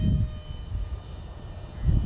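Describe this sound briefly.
Radio-controlled model F-16 jet flying overhead, with the steady high whine of its engine.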